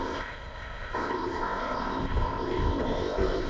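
Kawasaki KX65's single-cylinder two-stroke engine revving hard under load, easing off briefly a little under half a second in and then climbing in pitch again as the throttle is opened.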